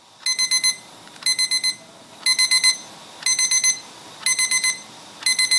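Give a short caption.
Sharp quartz alarm clock beeping.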